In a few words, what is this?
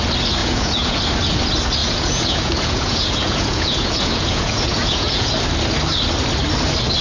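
bird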